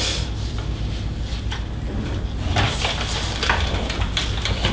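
Sheets of paper rustling and being shuffled on a meeting table in a few short, irregular strokes, over a steady low hum.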